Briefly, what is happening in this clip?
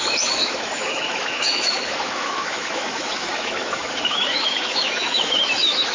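Wild birds calling and chirping over a steady outdoor hiss, with runs of quick repeated notes.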